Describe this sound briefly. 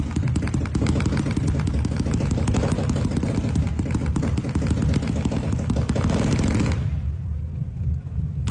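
A rapid-fire firework barrage.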